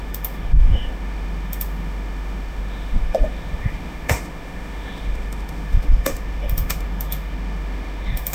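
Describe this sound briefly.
Irregular clicks of a computer mouse and keyboard, with a few louder low thumps, over a steady low hum.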